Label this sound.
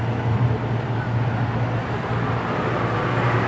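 vehicle engine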